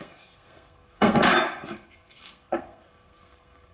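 Metallic clank and rattle from a hand-lever arbor press as its ram is lifted off a thin aluminium test strip. A loud, ringing clatter comes about a second in, followed by a couple of lighter knocks as the stamped strip is handled.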